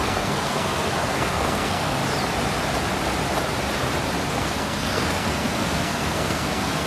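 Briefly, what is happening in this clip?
Waterfall water rushing.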